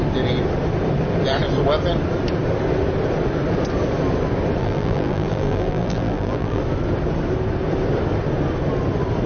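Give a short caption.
Police patrol car siren wailing in slow rising and falling sweeps, over steady engine and road noise from the pursuing vehicle at highway speed.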